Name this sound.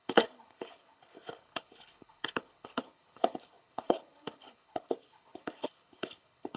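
mixing bowl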